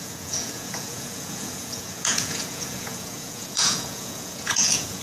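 Eating sounds close to the microphone: three short, sharp, wet clicks about two seconds in and then twice more a second or so apart, over a faint quiet background.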